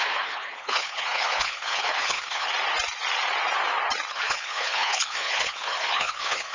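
CZ SP-01 Shadow 9mm pistol firing about a dozen shots at an uneven pace, singles and quick pairs about half a second to a second apart, over a steady hiss.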